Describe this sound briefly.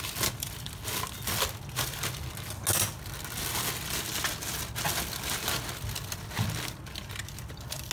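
Crisp tearing and crinkling of iceberg lettuce leaves being pulled apart by hand, in scattered short crackles.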